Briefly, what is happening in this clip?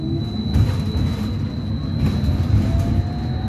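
Inside a BKM 802E low-floor tram pulling away from a stop: steady rumble of wheels on rails.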